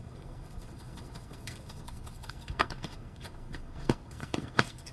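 Spice jars being handled over a foil packet of food: a jar shaken out, then a few light clicks and taps of jars and their caps, mostly in the second half.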